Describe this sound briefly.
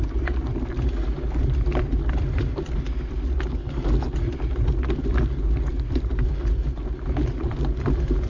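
Mountain bike riding on a dirt trail: a steady low rumble of tyre and wind noise, with frequent sharp clicks and rattles from the bike over rough ground.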